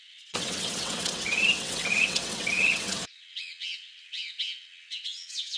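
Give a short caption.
Songbirds chirping and trilling, many short high calls one after another.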